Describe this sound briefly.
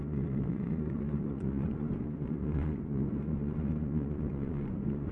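Airbus A330-300 jet engines at takeoff thrust, heard from inside the cabin as a loud, steady roar with a low hum.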